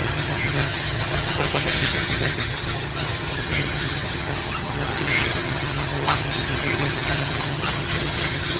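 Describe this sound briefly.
Freight train of steel open-top hopper cars rolling past: a steady low rumble of wheels on rail, with light clicks at a regular beat as the wheels pass over the rail joints.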